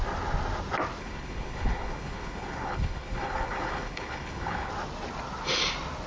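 A carbon-steel bushcraft knife carving shavings from a wooden stick: a sharp click about half a second in and a short scraping stroke of the blade near the end.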